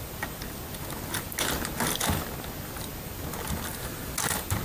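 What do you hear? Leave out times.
Keys of a Microsoft computer keyboard clicking irregularly as a blob of cleaning gel is pressed down onto them and lifted off, with two louder clacks late on.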